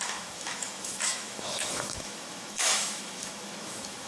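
Handling noises of a plastic and metal tablet mount: small clicks and rustles, then one sharp knock with a brief ring just under three seconds in, as the iPad is taken off the mount and set down on the hard countertop.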